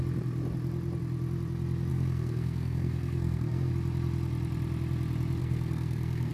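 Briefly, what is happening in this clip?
Yamaha XJ6F Diversion's 600 cc inline-four engine idling steadily, with no revving.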